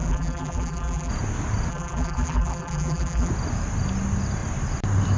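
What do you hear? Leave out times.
Insects singing.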